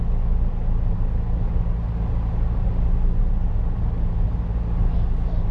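P865 #144 railcar running along the track, heard from its cab: a steady low hum with wheel-and-rail rumble.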